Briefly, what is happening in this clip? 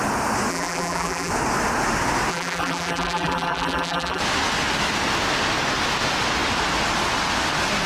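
Steady, even hiss of a rainy street: rain and car tyres on wet road.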